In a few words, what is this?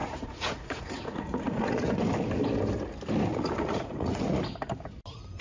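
impact wrench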